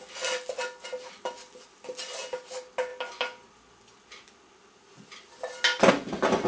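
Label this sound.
frying pan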